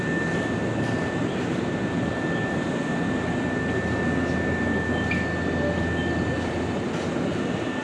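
Nankai 50000 series rapi:t electric train running away down the line, a steady low rumble that eases slightly near the end.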